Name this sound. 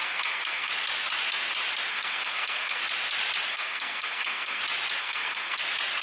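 kitchen timer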